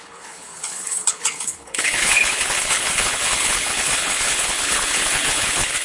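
Electric mixer grinder (mixie) switched on about one and a half seconds in, running loud and steady as it grinds whole spices (cinnamon, cardamom, cloves, fennel, poppy seeds) into biryani masala powder. Before it starts, a few light clinks as the spices go into the jar.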